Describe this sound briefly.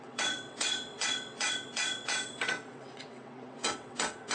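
A forging hammer made from a sledgehammer striking a red-hot steel bar on an anvil, drawing out a chisel point. A few light taps come first.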